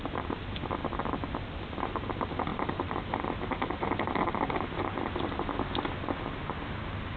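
European hedgehog foraging on brick paving: a faint, dense run of small clicks and scratches, busiest around the middle.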